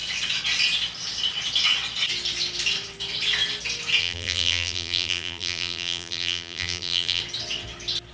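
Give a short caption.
Cooking oil poured in a thin stream into a stainless steel frying pan: a steady trickling splash, with small irregular ticks.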